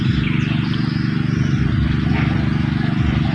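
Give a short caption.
A person eating noodles with crispy pork: chewing.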